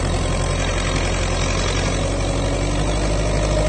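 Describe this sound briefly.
Belarus tractor's diesel engine running at low revs.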